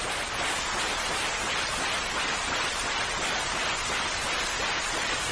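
Steady, unbroken white-noise hiss, even in level with no rise and fall, strongest in the middle and upper range: a soothing noise for a colicky baby.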